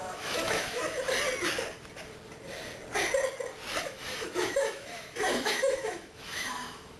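A person chuckling and laughing in short bursts, with no words.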